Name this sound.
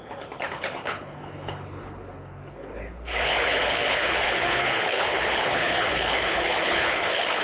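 rotary hammer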